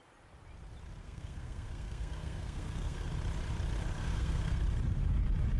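Motorcycle engine running as the bike comes up a dirt track, a low rumble that starts about half a second in and grows steadily louder as it approaches.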